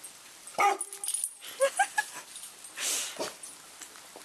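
Chocolate Labrador retriever barking: one loud bark about a second in, then a few shorter yips around two seconds. The dog is barking out of fear of unfamiliar roofing materials.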